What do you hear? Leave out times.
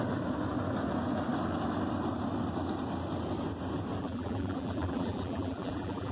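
A field of winged sprint cars' V8 engines running together in a tight pack on a dirt oval, a loud, steady din of many engines at once.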